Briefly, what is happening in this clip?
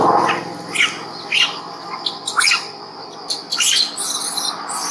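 Birds chirping: several short, sharp chirps.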